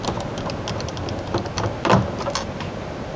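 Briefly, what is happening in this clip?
Light metallic clicks and ticks of a precision screwdriver working the small screws of a laptop screen hinge, scattered and irregular.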